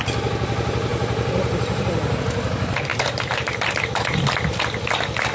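A steady low engine drone runs throughout, like a generator or idling motor. From about halfway, a small group claps for award recipients.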